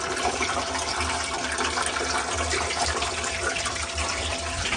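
Seawater pouring steadily into a boat's live-well tank holding caught rockfish, with small splashes as a hand moves among the fish. A thin steady tone runs under the rush of water.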